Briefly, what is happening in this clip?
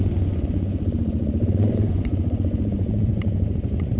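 ATV engine running at low speed on a dirt trail.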